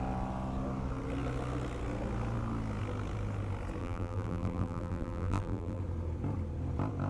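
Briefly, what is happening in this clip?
BMW R1200 GS Adventure's boxer-twin engine under way, its pitch climbing as the bike accelerates and dropping back at each change, several times over, with steady road and wind noise beneath.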